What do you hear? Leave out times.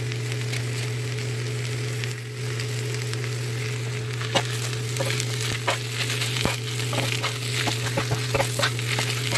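Chopped steak, peppers, onions and cheese sizzling on a flat griddle while a spatula chops and scrapes through the mix, with frequent sharp clicks of the blade on the griddle.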